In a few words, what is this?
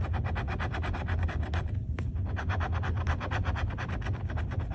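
scratch-off ticket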